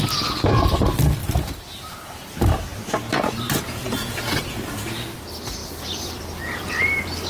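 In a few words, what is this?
zucchini handling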